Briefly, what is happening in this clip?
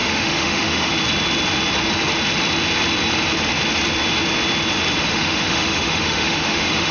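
Steady roar with a high whine, heard inside the cockpit, as an MD-10's GE CF6 engine is motored by its air starter near top motoring speed, about 19% N2, before fuel is introduced.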